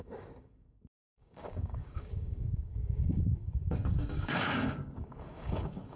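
A thin painted sheet-metal panel being picked up and handled on a wooden table, scraping and rattling irregularly, with the sharpest clatters about four to five seconds in.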